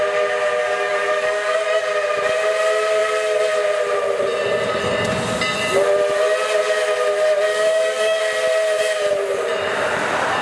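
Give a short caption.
Chime steam whistle on ex-Southern Railway #154, a 2-8-0 steam locomotive, blowing several long blasts separated by short breaks. Steam hiss and running noise fill the gaps.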